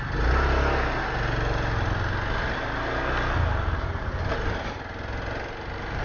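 Hero Xpulse 200 single-cylinder motorcycle engine pulling away from a standstill and riding off at low speed, the throttle opening and easing off a few times.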